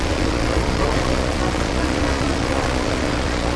white noise wave sound from the back of the ferry